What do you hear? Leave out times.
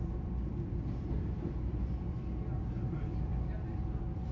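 Taiwan Railways EMU700-series electric commuter train heard from inside the car: steady motor hum and wheel rumble with clicks over rail joints as it runs into a station.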